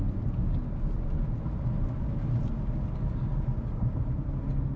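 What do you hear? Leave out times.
Mazda 3's 2.5-litre four-cylinder engine fitted with an AEM cold air intake, heard from inside the cabin while driving. Its pitch rises and falls several times as the car accelerates and eases off, with steady road rumble underneath. The intake note is really aggressive under throttle.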